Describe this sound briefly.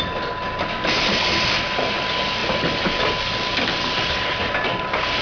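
Automatic insulin syringe assembly machine running: a continuous rapid clatter of clicks and knocks from its moving parts.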